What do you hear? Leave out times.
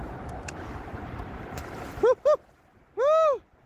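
Steady rush of wind and water noise on the microphone.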